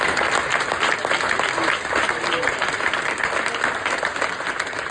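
Audience applauding, dense clapping that gradually thins and fades toward the end.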